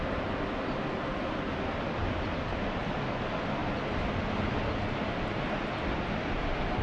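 Steady, loud rushing roar of the Niagara waterfalls heard from across the gorge.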